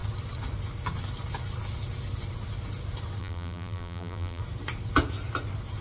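An egg frying in butter in a nonstick pan, the butter faintly popping and crackling in scattered sharp ticks, with a couple of louder pops near the end, over a steady low hum. The popping is a sign that the heat is too high.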